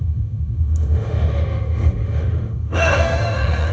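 A woman exhaling in a long sigh about three seconds in, over a low steady hum; the sigh goes with her nervousness.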